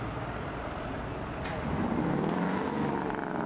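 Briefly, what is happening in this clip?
Heavy diesel trucks driving past in a convoy, engines running.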